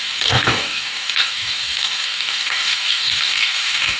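Mustard seeds and dried red chillies frying in hot oil in a kadai: a steady sizzle with scattered sharp pops, the seeds crackling as they splutter. A louder rush of sizzling comes about half a second in.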